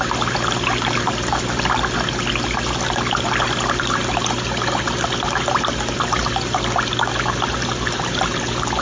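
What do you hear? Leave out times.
Reef aquarium water circulation: a continuous trickle and splash of falling water, with a low steady hum beneath it.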